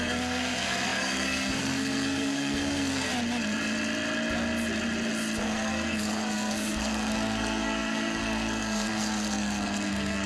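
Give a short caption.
Motorcycle engine running at a steady riding speed.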